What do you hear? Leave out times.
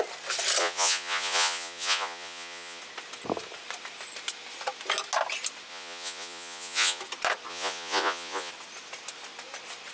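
Irregular clinks, clatters and knocks of tools, cans and other metal items being picked up, moved and set down on a wooden workbench.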